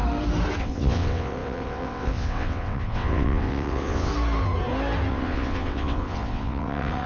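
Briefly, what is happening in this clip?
Sports car engine revving hard, its pitch climbing and dropping repeatedly through gear changes, with tyre squeal as the car skids through turns.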